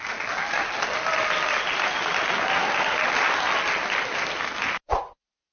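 Crowd applause, a dense clatter of many hands clapping, that cuts off abruptly after about five seconds. A single sharp thump follows, then a short click at the very end.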